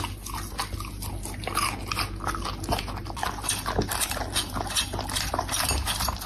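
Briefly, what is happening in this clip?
After a moment of silence, a Samoyed's mouth sounds: chewing on a bite of raw quail and licking its lips, a steady run of small wet clicks and crunches.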